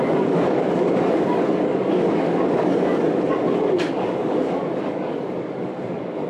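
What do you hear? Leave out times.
Interior running noise of a JR Kyushu 303 series electric train motor car with a Hitachi IGBT VVVF inverter, in a subway tunnel: a steady din of wheels on rail and the drive.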